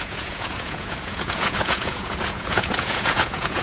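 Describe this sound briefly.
Dry Quikrete fast-setting concrete mix pouring from its paper bag into a post hole: a steady hiss of running powder and grit with many small crackles from the bag.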